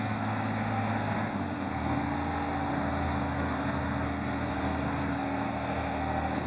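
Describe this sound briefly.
Mercedes-Benz Unimog U417's diesel engine running while its hydraulics work the front and rear forestry implements.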